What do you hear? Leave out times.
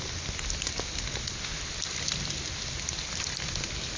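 Rain falling on wet leaf litter.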